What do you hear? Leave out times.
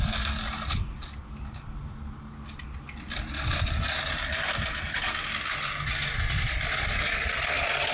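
Small electric motor and gears of a 1:18 scale toy remote-control Ferrari 458 Italia whirring as it drives over stone paving, cutting out and starting again several times.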